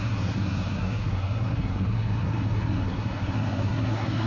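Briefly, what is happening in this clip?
Hitachi EX1900-6 mining excavator's diesel engine running steadily under load, a deep drone.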